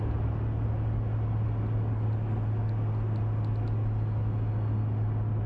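Car running at highway speed, heard from inside the cabin: a steady low drone over even tyre and road noise.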